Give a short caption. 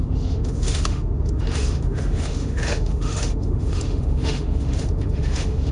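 Biting into and chewing a Korean hot dog coated in fried potato cubes and hot Cheeto crumbs: irregular short crunches and mouth noises over a steady low hum.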